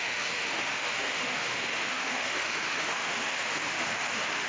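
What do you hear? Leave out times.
Heavy rain pouring steadily onto a waterlogged street.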